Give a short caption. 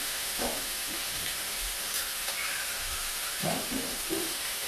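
Ground-beef empanada filling with onions and peppers sizzling steadily in a frying pan on an electric stove.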